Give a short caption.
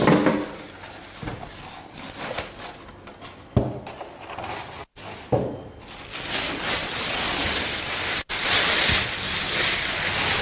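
Plastic wrap rustling and crinkling as it is pulled off a boxed stainless steel grill, with short squeaks of polystyrene foam packing blocks being worked loose and a few sharp knocks of the unit and packing against a steel table.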